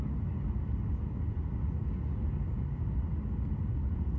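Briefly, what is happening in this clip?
Steady low rumble of jet engines and rushing air heard inside an airliner's cabin, with a faint steady whine above it.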